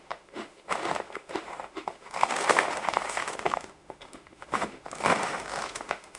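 Crinkly plastic corn-chip bag rustling and crackling as a hand rummages inside it for chips, loudest in two spells near the middle and about two-thirds through, with crunching of corn chips being chewed.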